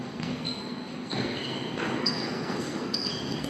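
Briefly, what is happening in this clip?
Floorball play on a sports-hall floor: scattered clacks of plastic sticks and the plastic ball hitting the court, with short high squeaks of players' shoes.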